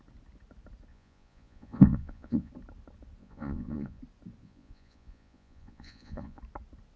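Handling noises in a kayak as a caught fish and tackle are handled: a sharp knock about one and a half seconds in is the loudest, then a short patch of rustling and a few lighter clicks and knocks near the end.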